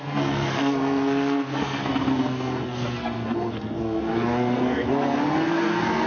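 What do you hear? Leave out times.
Engine of a VW-based Manx-style dune buggy being driven hard through an autocross course, its pitch climbing under acceleration and dropping off again for the turns, several times over.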